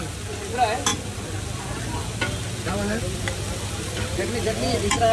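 Rows of Mysore masala dosas sizzling steadily on a large flat griddle, with metal spatulas giving a few short clicks and scrapes against the griddle, about half a second in and again near the end.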